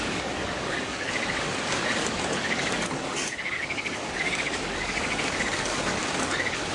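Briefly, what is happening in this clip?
Steady rain falling through leafy trees onto wet ground, an even hiss.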